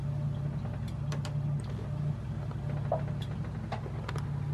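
Boat engine running steadily at low speed, a low, even hum. Scattered light ticks and taps sound over it.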